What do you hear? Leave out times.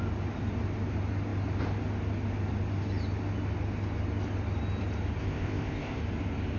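Diesel engines of two Sri Lankan Railways DMU trains, a Class S13 and a Class S11, running with a deep, even, steady hum.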